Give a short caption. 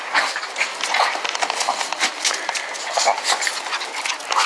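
Chihuahuas panting and snuffling close by, with many irregular short crunches and scuffs of small paws in snow.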